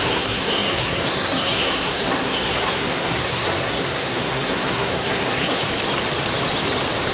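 Steady running, trickling water: an even rush with light splashy detail.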